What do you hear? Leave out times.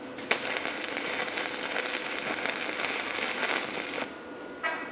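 Stick (manual arc) welding a tack on steel square tubing.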